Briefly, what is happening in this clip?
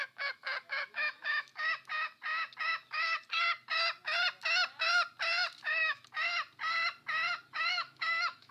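Male junglefowl's agitated call.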